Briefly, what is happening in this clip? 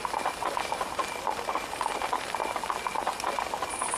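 Horse hooves clip-clopping steadily in a continuous stream of closely spaced hoofbeats.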